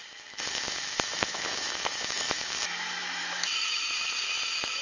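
Stick welding on steel: the welding arc crackles and sizzles with sharp pops. The arc starts about half a second in, breaks off briefly about three seconds in, then strikes again.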